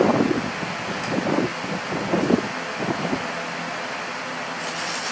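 Plastic Lego bricks clattering and clicking as they are pressed together and rummaged through in a loose pile on a tabletop, with a brighter rattle of pieces near the end, over a steady low hum.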